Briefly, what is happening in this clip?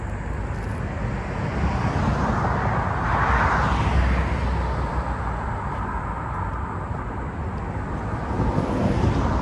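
Road traffic: a car passes.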